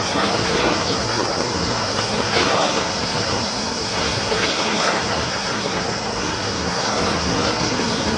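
A 110 m container ship passing close: a steady low engine drone under the even rushing of water at its bow.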